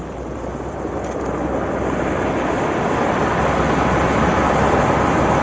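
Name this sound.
ocean waves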